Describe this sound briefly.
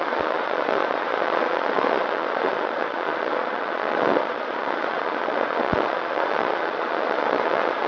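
Nano Talon FPV plane's electric motor and propeller in flight, heard through its onboard camera.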